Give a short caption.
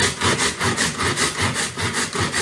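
Onions being chopped in a small food chopper.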